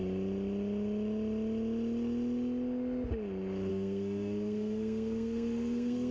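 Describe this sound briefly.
2017+ Acura NSX's twin-turbo V6 through a PRIDE valved exhaust with catted downpipes, heard close at the tailpipes.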